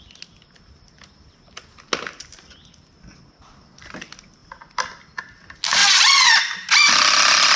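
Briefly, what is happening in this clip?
Pieces of wood handled and knocked together, a series of short wooden clacks.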